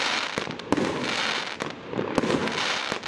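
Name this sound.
firework cake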